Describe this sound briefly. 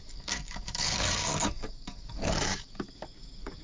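Insects, likely crickets, chirping steadily in the background, with scattered light clicks and knocks of small items being handled on a table.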